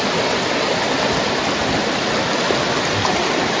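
Small mountain creek running over rocks: a steady rush of water from a shallow riffle.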